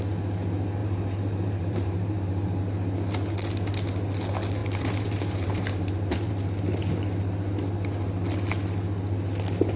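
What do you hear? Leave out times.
A steady low hum, as from a running motor or appliance, with a few faint rustles and clicks at intervals.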